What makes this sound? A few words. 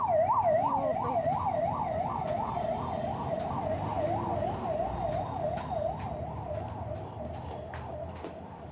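siren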